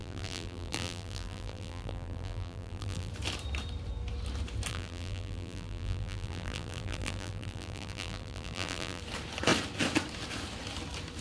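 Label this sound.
plastic bag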